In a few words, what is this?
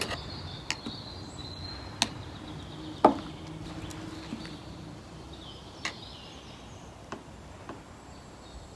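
birdsong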